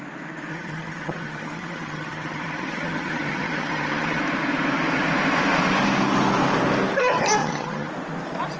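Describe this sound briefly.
A dog barking.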